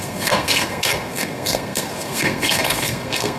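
Tarot cards being shuffled and handled by hand: faint, irregular clicks and flicks of card stock.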